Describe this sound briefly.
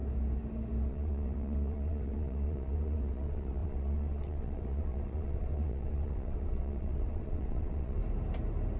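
Cabin sound of a Scania Citywide bus driving at motorway speed: steady low engine and road rumble with tyre noise.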